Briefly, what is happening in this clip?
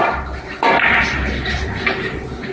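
Carom billiards shot.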